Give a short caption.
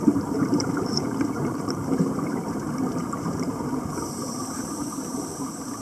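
Underwater sound around scuba divers: a steady low rumble, with three bursts of bubbling hiss from divers' exhaled regulator bubbles and a few sharp clicks.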